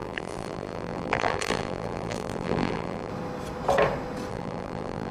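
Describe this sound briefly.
A few sharp knocks and taps of wooden pieces and tape rolls being handled on a workbench.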